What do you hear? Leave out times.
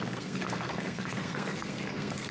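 Muscovy ducks dabbling with their bills in a muddy puddle: a steady, dense wet crackle of many small clicks and slurps.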